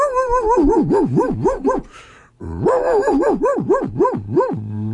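A man imitating a dog, howling and yipping with a fast up-and-down wavering pitch. It comes in two long phrases, split by a short breathy pause about two seconds in.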